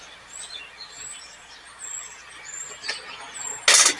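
A loud, sharp plastic snap about four seconds in: the last retaining tab of a VCR's top lid is popped free and the lid springs up. Before it come a couple of faint ticks of plastic being worked.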